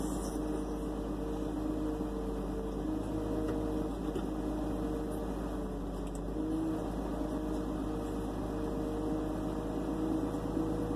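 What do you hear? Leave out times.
Tractor engine running under loader work, its pitch rising and falling several times as the front-loader bale grab handles a large square straw bale.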